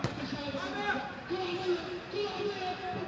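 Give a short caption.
Men's voices calling and shouting on a football pitch during play.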